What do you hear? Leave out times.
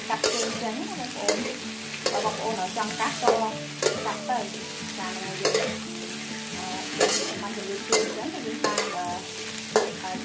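Raw shell-on shrimp sizzling in hot oil and garlic in a metal wok, stir-fried with a metal ladle that clicks and scrapes against the wok.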